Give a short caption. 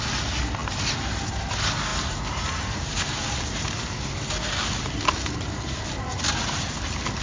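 Hands crumbling and squishing red dirt in a bucket of muddy water: crackly crunching of dry clumps breaking.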